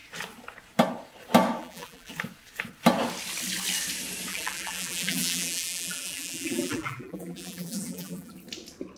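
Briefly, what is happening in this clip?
Kitchen tap running steadily into a stainless steel sink in two spells. Between them, a stainless steel bowl is scrubbed with a cloth and baking soda paste.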